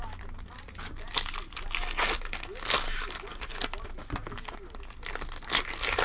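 Foil trading-card pack wrappers being torn open and crinkled by hand, in irregular bursts of ripping and crackling, loudest about halfway through.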